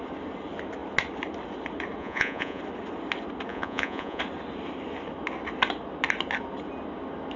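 Metal spoon scraping and clicking against a small plastic sauce cup while scooping out sauce: a run of sharp, irregular clicks starting about a second in, over a steady hiss.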